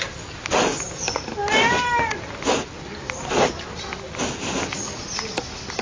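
People eating rice with their hands from plates: brief repeated scrapes and rustles of fingers working the rice. About one and a half seconds in there is one short cry that rises and falls, like a cat's meow.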